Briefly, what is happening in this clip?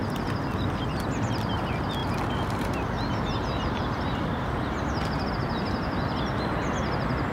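Songbirds singing in the trees, with several fast repeated trills and scattered chirps, over a steady background rumble of outdoor ambient noise.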